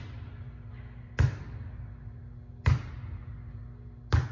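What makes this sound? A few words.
volleyball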